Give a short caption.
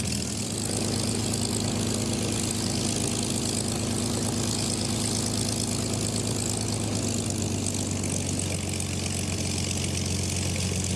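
North American P-51C Mustang's Packard Merlin V-12 and propeller starting.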